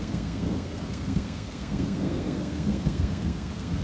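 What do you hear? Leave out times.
Steady rain with non-stop thunder.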